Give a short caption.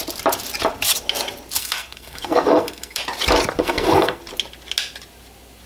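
Plastic belt clips of magazine pouches being snapped onto a nylon duty belt.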